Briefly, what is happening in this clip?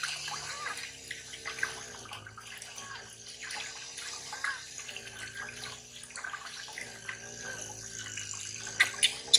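Water splashing and dripping in a metal basin as a baby monkey is dipped and washed by hand, with high-pitched squeals and cries from the monkey.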